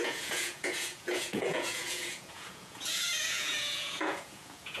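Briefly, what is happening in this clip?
Several small kittens meowing insistently, begging to be fed, with sharp clicks and knocks in between.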